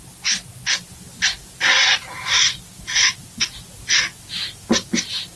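Black felt-tip marker drawing short strokes on paper: about a dozen quick, faint scratches, each well under half a second, with one slightly longer stroke about one and a half seconds in.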